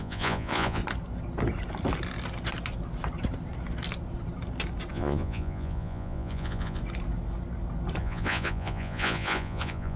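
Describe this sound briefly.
Scissors snipping through sheeting, with irregular sharp snips and crinkling.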